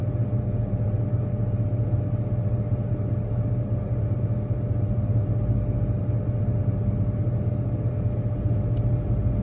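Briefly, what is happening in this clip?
Diesel-electric locomotives running at low throttle as they creep along the track: a steady low rumble with a faint steady hum above it.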